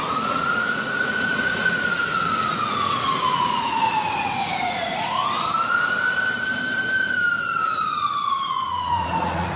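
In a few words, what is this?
siren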